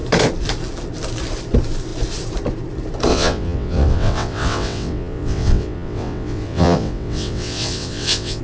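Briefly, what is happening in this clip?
Trading card boxes and packs being handled: scattered sharp taps and knocks of cardboard on the table.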